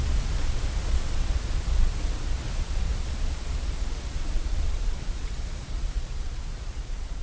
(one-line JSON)
{"title": "stodby, inside cornfield", "date": "2010-09-10 12:23:00", "description": "inside a cornfield - the silence of the surrounding - some wind moves in the field, birds passing by// notice: no car motor sounds\ninternational sound scapes - social ambiences and topographic field recordings", "latitude": "54.73", "longitude": "11.15", "altitude": "1", "timezone": "Europe/Copenhagen"}